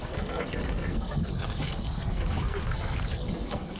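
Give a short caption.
Water trickling and splashing around a canoe as it is paddled across a calm lake, with scattered small splashes and a steady low rumble underneath.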